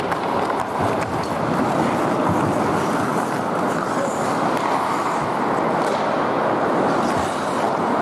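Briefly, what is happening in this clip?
Ice hockey play in an indoor rink: a steady rushing noise of skates on the ice and the arena, with sticks and puck clicking now and then.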